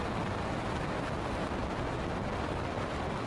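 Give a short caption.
Heavy monsoon rain pouring down, a steady even hiss that does not let up.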